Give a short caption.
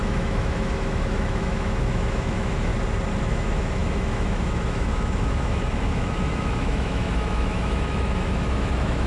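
Steady low rumble and hum of the passing container ship Maersk Edinburgh, with a few faint steady tones from its machinery.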